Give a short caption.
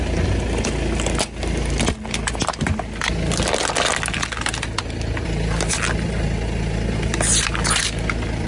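A car tyre rolling over and crushing packaged snacks and plastic jars: several runs of crackling and snapping.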